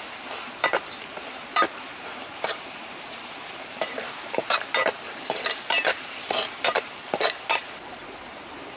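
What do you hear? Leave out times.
Spatula stirring chilies, tomatoes and garlic frying in oil in a clay pot, with irregular clinks and knocks as it strikes the pot, over a faint sizzle. The knocking pauses briefly a few times.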